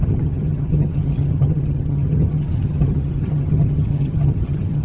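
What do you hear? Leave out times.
Heavy rain drumming on a car's roof and windshield, heard from inside the cabin, over a low steady rumble.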